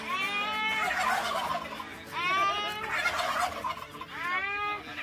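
Domestic turkeys gobbling: three gobbles, each about a second long, coming about two seconds apart.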